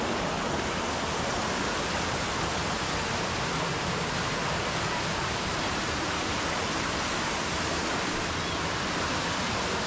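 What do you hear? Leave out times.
Rushing water of a rocky jungle stream pouring over small cascades: a loud, steady, unbroken rush.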